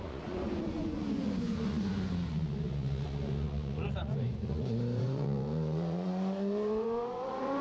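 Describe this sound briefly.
Isle of Man TT racing motorcycle engine.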